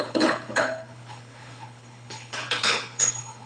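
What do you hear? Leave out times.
Irregular clinks, clicks and knocks of steel parts and hand tools being handled on a workbench, some with a brief metallic ring.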